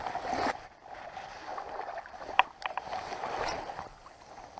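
Water splashing and sloshing close by, with a single sharp click about two and a half seconds in.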